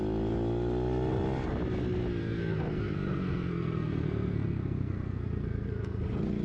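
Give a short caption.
Gas dirt bike engine under way, its pitch climbing and dropping back several times as the rider opens and eases the throttle.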